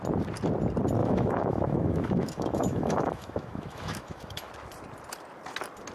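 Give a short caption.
Footsteps on rock and gravel with the click of trekking poles, as climbers walk uphill: a run of uneven scrapes and crunches with sharp ticks between them.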